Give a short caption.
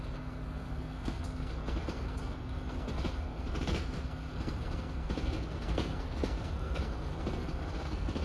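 Cabin of an Alexander Dennis Enviro400 double-decker bus on its E40D chassis under way: a steady engine and road rumble with a low hum that holds for long stretches and fades in and out, and frequent clicks and rattles from the bodywork and fittings.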